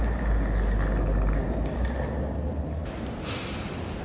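Hard-shell suitcase's wheels rolling over a concrete floor: a steady low rumble that eases about two seconds in. A short hiss follows near the end.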